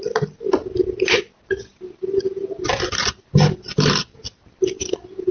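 Small items being picked up and set down on a desk: scattered light clicks and taps, a sharper click a little over a second in, and crumpled tissue paper rustling around three and four seconds in.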